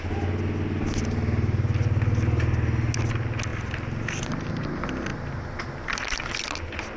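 A motor vehicle's engine hum swells, is loudest about two and a half seconds in, and fades as it passes. Sharp clicks come here and there, with a quick run of them near the end.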